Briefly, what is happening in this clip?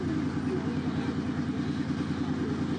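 A small engine running steadily at idle, a rapid even throb.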